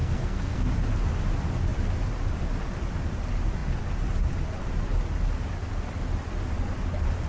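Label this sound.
thunderstorm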